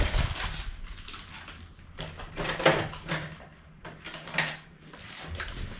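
Rummaging through a case of bolts and small hardware looking for one that fits: irregular clicks, clinks and rattles of small metal parts, loudest at the start and again around three seconds in.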